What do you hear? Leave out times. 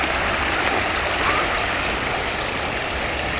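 Steady rush of running water at a swimming pool, an even hiss with no pauses.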